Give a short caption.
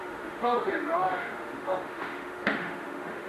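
Foam-padded sparring sticks clashing and striking, a string of sharp knocks at irregular intervals.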